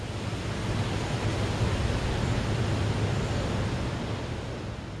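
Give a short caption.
Outdoor background noise.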